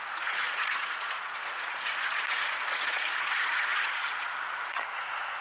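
Full-suspension Cannondale mountain bike rolling over a wet, muddy trail: steady tyre crackle and rattle. A single sharp knock a little past the middle as the wheels cross a wooden plank bridge.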